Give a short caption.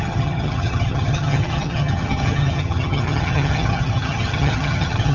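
Inboard engine of a classic wooden runabout running steadily at low speed as the boat moves off through the harbour: a continuous low engine drone.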